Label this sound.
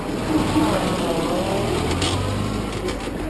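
jeep engine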